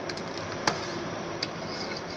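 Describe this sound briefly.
A spoon stirring thick custard in a metal pan, knocking against the pan's side in a few sharp, scattered clicks over a steady faint hiss.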